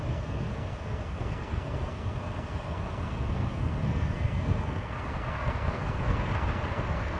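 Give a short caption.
Wind rushing over the microphone together with longboard wheels rolling on asphalt at downhill speed.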